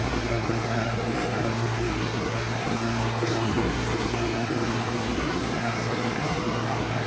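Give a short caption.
Steady low hum of air-conditioning or ventilation machinery.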